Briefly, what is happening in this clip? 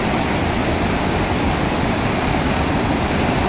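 Loud, steady rushing of the Godavari river's water, running high with rain, unbroken throughout.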